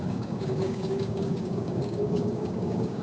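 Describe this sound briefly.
Steady rumbling roar inside the cabin of an Airbus A330 on its landing roll.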